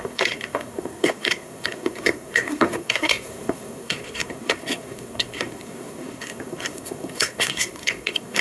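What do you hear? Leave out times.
Small clicks, ticks and scrapes of a precision screwdriver working the tiny screws of a Nikon Z50's rear screen assembly, with fingers handling the plastic and metal parts.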